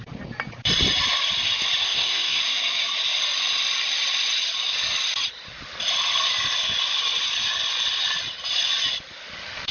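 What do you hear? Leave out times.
Angle grinder with a cutting disc running and cutting through a natural stone tile.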